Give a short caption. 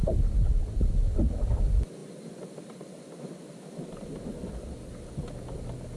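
Wind buffeting a camera microphone on an open boat deck.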